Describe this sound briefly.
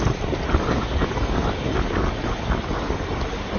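Steady wind rumble on a phone microphone while riding an e-bike, mixed with road noise and a few short clicks.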